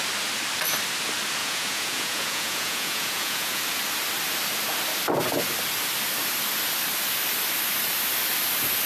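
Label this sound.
hand saw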